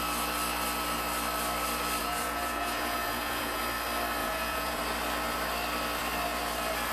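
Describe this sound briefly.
Outdoor air-conditioner condensing unit running: compressor and condenser fan make a steady hum with a thin whine above it. The unit is running normally, the compressor drawing about 15 amps.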